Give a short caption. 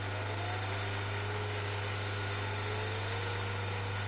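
Belmash DS260-W drum sander running with a steady hum from its 1.1 kW direct-drive motor.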